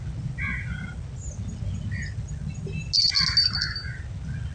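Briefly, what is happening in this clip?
Birds calling: repeated rising trills and a few sharp, high chirps.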